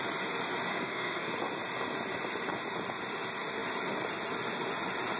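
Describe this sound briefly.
Jet engines idling, a steady whining hiss that does not rise or fall.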